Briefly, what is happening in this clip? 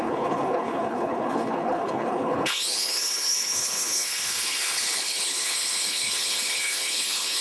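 A steady machine drone.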